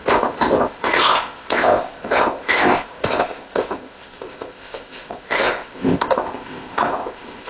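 Metal spatula scraping and stirring ground meat paste around a wok, in short, uneven strokes several times a second, with a brief pause about halfway through.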